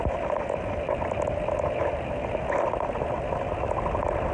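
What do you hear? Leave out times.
Steady wind and road noise from riding along a road, with scattered clicks.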